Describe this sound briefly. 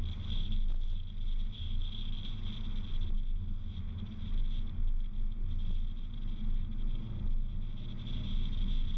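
Nissan 350Z's V6 engine running under steady road and wind noise while the car drives. A constant high whine sits over it throughout.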